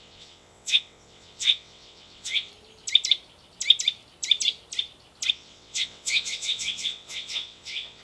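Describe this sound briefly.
Woodland songbirds calling in many short, high chirps.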